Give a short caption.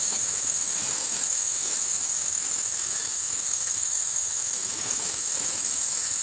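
Band saw running steadily, its blade cutting small pieces of wood, with a constant high hiss over the machine's hum.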